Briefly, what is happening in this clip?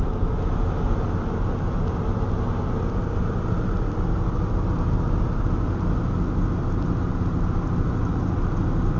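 Steady road and engine noise of a moving car, heard from inside the cabin.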